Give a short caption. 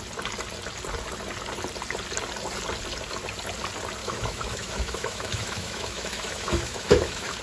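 Coated fish pieces deep-frying in a pot of hot oil.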